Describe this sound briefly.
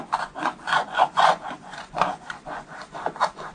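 Wooden stylus scratching the black coating off a scratch-art page in short, rapid strokes.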